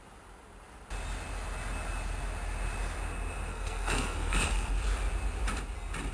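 Metra EMD F40PH-2 diesel locomotive passing close, its 16-cylinder two-stroke engine giving a deep, steady rumble that becomes much louder about half a second in. A handful of sharp clacks come in the middle, typical of the wheels crossing rail joints.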